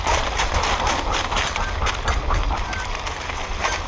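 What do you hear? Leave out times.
A dog running hard on a dirt trail, heard from a camera strapped to its harness: quick rhythmic panting and footfalls over rumbling wind and harness-rattle noise.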